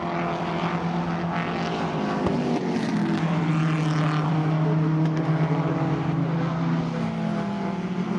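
Historic Group A and Group C touring car engines racing past on a circuit, one car after another; the engine notes hold steady, then drop in pitch as cars go by or lift off for a corner, twice.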